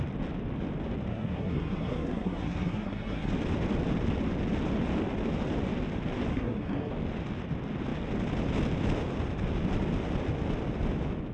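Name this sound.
wind noise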